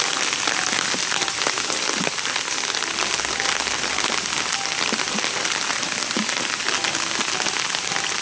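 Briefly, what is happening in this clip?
Steady rain falling, with many individual drops ticking close by through it.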